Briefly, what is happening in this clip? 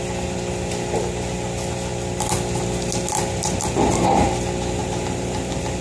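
Guinea pig chewing leafy greens and celery.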